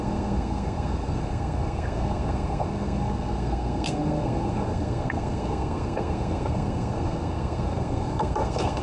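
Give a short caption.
Steady low rumble of open-water background around a float tube, with a few scattered sharp clicks from tackle being handled.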